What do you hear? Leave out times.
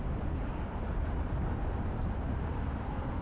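Steady outdoor city noise, a low rumble with no distinct events: general street and traffic ambience.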